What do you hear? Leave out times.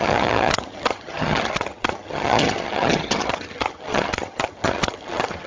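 Fireworks display: aerial shells bursting with many sharp bangs in quick, irregular succession.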